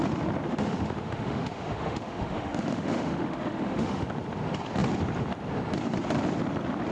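Aerial firework shells bursting in a dense, continuous barrage: many sharp bangs and crackles overlapping, with no pause between them.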